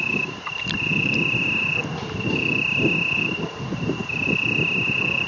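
An insect trilling: a steady, high-pitched trill in phrases of about a second and a half, broken by short gaps, over uneven low background noise.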